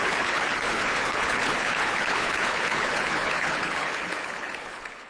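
Audience applauding: many hands clapping together in a dense, even stream. It fades out over the last two seconds or so.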